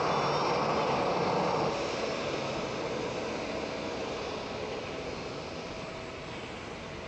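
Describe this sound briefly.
Rolls-Royce Trent 700 jet engines of an Airbus A330-300 running at taxi power as the airliner turns onto the runway to line up for takeoff.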